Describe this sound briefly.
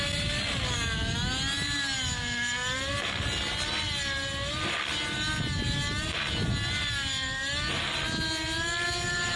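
Nitro engine and rotors of a TSA Infusion 600N Pro RC helicopter in flight.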